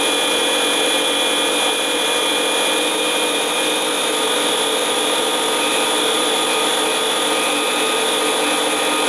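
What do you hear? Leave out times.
Baby Breeza steamer-blender's motor blending freshly steamed sweet potato into puree, a loud, steady whine.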